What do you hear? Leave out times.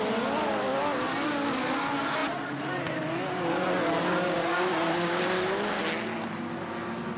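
Midget race car engines running at racing speed on a dirt oval, their pitch rising and falling as the cars accelerate and back off.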